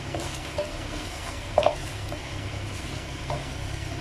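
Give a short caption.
A hand mixing raw chicken wings with spices in a bowl: a few faint wet squelches and small taps.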